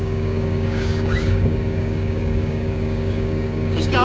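Crane truck engine running steadily, a constant hum holding several even pitches.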